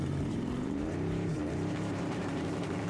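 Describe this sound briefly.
A fourth-generation Chevrolet Camaro's engine held at the drag-strip start line.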